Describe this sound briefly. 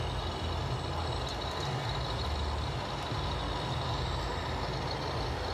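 Simulated diesel engine rumble from the sound modules of radio-controlled model construction machines and trucks, running steadily.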